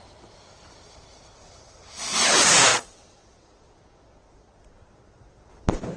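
Firework rocket: a loud hiss lasting under a second about one and a half seconds in that cuts off abruptly, then a sharp bang near the end as the rocket bursts into a red starburst, the sound dying away over most of a second.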